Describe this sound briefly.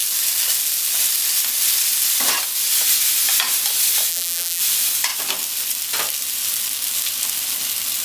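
Potato slices, shimeji mushrooms and minced meat sizzling steadily in a nonstick frying pan while a wooden spatula stirs them, with occasional sharp knocks of the spatula against the pan.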